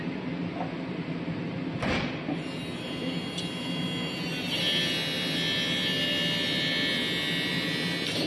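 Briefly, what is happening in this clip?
Iveco Stralis cab-tilt hydraulics at work as the cab is lowered.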